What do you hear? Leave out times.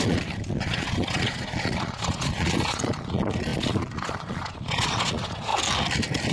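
Rustling, scraping and knocking handling noise from a hand-held phone swinging at walking pace, with wind on the microphone.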